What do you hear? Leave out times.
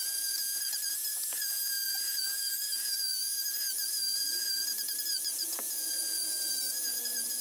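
Marathon rotary tool spinning a small sanding drum, a steady high whine with slight wavers in pitch, as it sands and softens the edges of a wooden cut-out.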